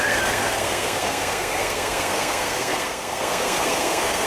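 Steady rushing of water over a shallow stream riffle, with a brief wavering whistle in the first second.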